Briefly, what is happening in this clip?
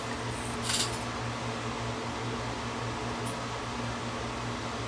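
Steady background hum of a fan or similar running appliance, with a low drone under it. A few faint light clicks come through as the microscope is handled and its focus adjusted.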